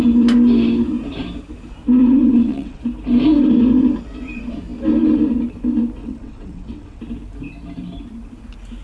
contact microphones & stereo microphone
Utrecht, The Netherlands